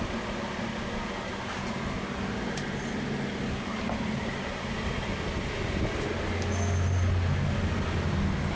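Steady machine hum and rumble, with a louder low hum swelling for a couple of seconds near the end and a couple of faint clicks.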